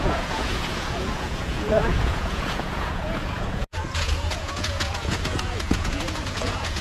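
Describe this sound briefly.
Steady rush of skis sliding over snow, with wind buffeting the camera microphone as a low rumble.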